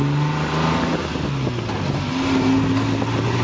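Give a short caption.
Tuk-tuk engine pulling the moving vehicle, its pitch rising as it accelerates, easing off and climbing again several times, over road noise in the open cab.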